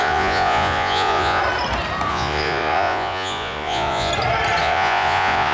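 A basketball bouncing on a hardwood gym floor during live play, under a mix of voices from players, coaches and spectators calling out.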